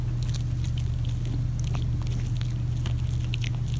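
Small wet mouth clicks and lip-licking from a Pomeranian puppy, faint and scattered, over a steady low hum.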